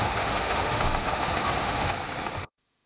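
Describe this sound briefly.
Steady rushing background noise of the outdoor match feed.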